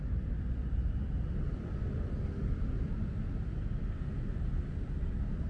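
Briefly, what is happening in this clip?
Heavy city road traffic: cars, buses and motorcycles passing in a steady rumble.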